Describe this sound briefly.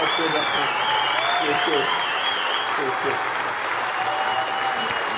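Audience applauding steadily, with a few whistles and shouts of cheering.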